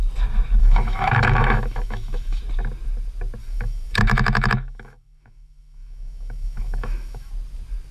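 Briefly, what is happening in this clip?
Rumbling wind and handling noise on a wearable camera's microphone as a paintball player moves through dry grass and brush, with scattered knocks and two sharp cracks.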